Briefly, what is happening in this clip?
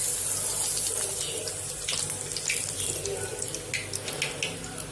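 Appalam (papad) frying in hot oil in a kadai: a faint, steady sizzling hiss that slowly fades.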